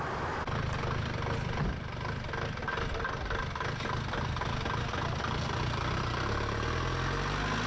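A motor vehicle's engine running steadily and loudly, its pitch rising slowly over the last second or two.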